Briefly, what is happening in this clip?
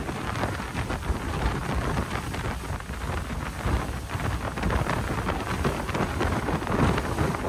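Wind buffeting the microphone over the rush and splash of water against the hull of a fishing boat running fast through the chop, with spray breaking off the side.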